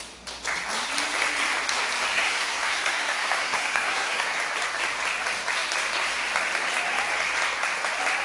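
Audience applauding: a few separate claps, then from about a second in a full, steady round of applause.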